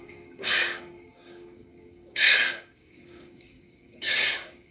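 A man breathing out hard three times, about two seconds apart, with each exertion of a dumbbell lift.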